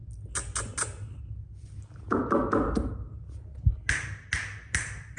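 A series of short sharp clicks and taps: three quick high clicks, then three duller knocks close together, then a steady run of sharp clicks about two a second.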